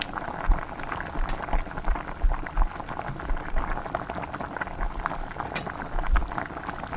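Thick fish curry gravy bubbling in a pot, a dense crackle of many small pops, while a steel ladle stirs through it, with irregular low bumps.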